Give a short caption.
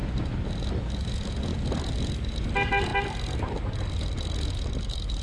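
Land Rover Freelander 2 driving along a gravel track, a steady low rumble of engine and tyres on gravel picked up by a camera on the bonnet.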